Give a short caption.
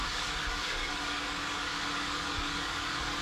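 Self-service car wash vacuum running with a steady rush and a low hum as it vacuums a car's interior.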